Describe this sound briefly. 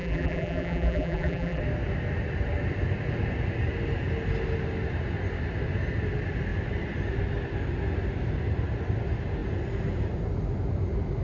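Sydney Trains H set (OSCAR) electric double-deck train running along the platform, with a steady low rumble and a faint motor whine that slowly falls in pitch.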